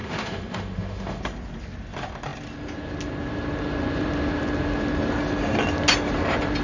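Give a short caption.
Forge fire burning under a forced-air blast.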